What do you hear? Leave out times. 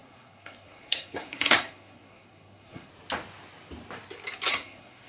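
Fabric strips being gathered and moved about on a cutting mat: a few short rustles and taps.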